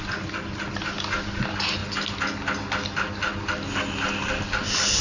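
Eating noises of children spooning food from plastic cups: a run of small clicks and scrapes, several a second, over a faint low hum, with a short hiss near the end.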